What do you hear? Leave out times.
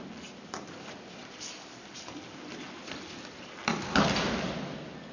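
Aikido breakfalls: bodies of attackers thrown onto the tatami mat, landing with a series of thuds and slaps that echo in a large hall.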